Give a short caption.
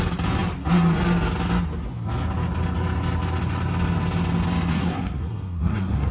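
Turbocharged V8 engine of an E36 BMW drift car heard from inside its stripped cabin while driving.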